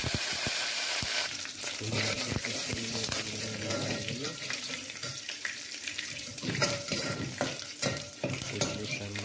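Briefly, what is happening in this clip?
Hot oil sizzling as red chilli, green chilli, curry leaves and mustard seeds hit it for a tempering, with spluttering crackles and a metal spoon stirring in an aluminium pot.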